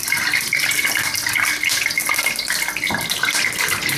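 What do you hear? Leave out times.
Whole spices (green and black cardamom, black peppercorns, cloves and cinnamon) sizzling and crackling in hot oil in a steel karahi, stirred with a wooden spatula.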